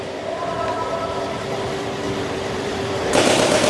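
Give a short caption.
Paintball markers firing.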